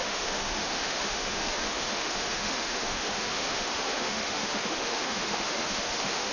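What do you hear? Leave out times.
Small mountain waterfall falling steadily, with the stream trickling below it: an even, unbroken rush of water.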